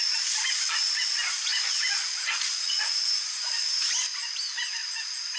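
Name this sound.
guan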